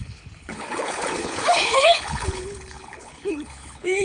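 Water splashing in a filled inflatable pool as children get in and play. A burst of splashing starts about a second in and lasts about two seconds, with children's excited shrieks and calls over it.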